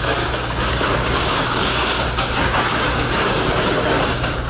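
Plastic fish-shipping bags rustling and crinkling as they are handled and opened over a bucket, with irregular crackles throughout, over a low steady hum.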